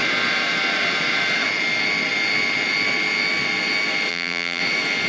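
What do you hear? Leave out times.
Electric roof-lift motor of a Palomino soft-side pop-up truck camper running with a steady whine as the roof rises.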